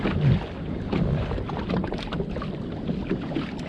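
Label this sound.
jet ski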